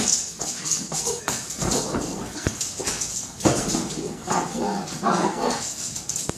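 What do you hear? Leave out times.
A small terrier attacking a large inflatable rubber ball.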